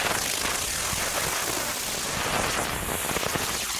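Explode Smokebirds rising smoke whirls spinning on the ground with a steady loud hiss, spraying sparks and coloured smoke. They stay on the ground instead of lifting off.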